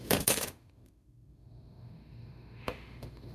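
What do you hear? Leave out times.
Toy trains being banged and clattered together in a rapid, noisy jumble of knocks and rattles.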